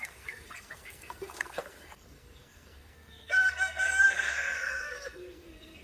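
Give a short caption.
Chickens clucking.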